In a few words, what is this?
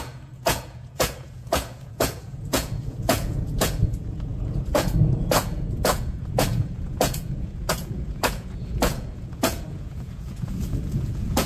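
hand tool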